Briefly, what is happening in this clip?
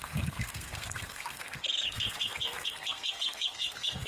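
Songbird singing rapid trills of fast-repeated high notes.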